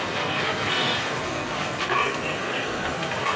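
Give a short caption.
A long metal spatula stirring thick masala in a large aluminium cooking pot, scraping and knocking against the pot now and then, over a steady rushing background noise.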